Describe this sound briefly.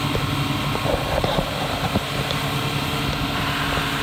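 A Yamaha 115 hp outboard motor runs steadily at speed, pushing a small boat along, with the rush of water from its wake and spray.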